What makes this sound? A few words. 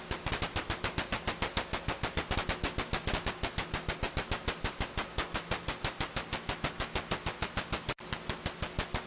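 bat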